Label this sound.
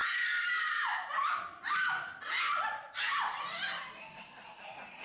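scream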